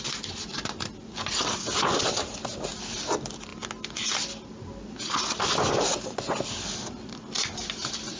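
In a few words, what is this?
book pages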